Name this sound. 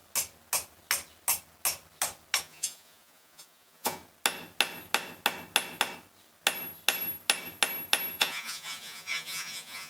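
file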